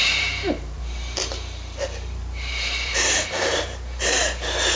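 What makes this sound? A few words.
breathing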